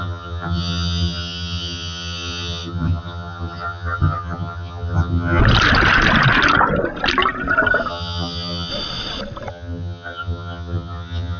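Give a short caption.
Scuba diver breathing through a regulator underwater: a hiss on each inhale.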